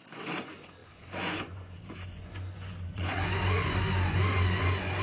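Electric winch on an Argo ATV running with its cable under tension: it comes in about three seconds in as a steady motor sound with a wavering whine, over the low hum of the vehicle's engine.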